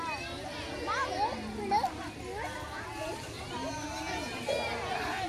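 Children playing in a swimming pool, many high voices shouting and calling over one another, with a louder shout about one and a half seconds in.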